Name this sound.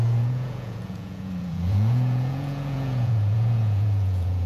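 car engine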